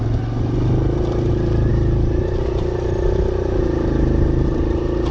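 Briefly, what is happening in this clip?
Small motorcycle engine running while the bike is ridden over a rough dirt track, its revs rising and falling, with a few sharp knocks and rattles from bumps.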